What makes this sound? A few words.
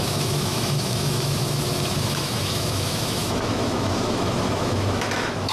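griddle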